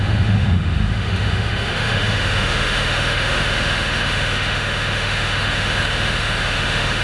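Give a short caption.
Tractor engine and an airblast orchard sprayer's fan running, spraying oil on apple trees.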